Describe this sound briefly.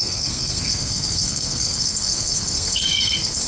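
Steady high-pitched chorus of crickets and other insects in late summer. Scattered short bird chirps sound over it.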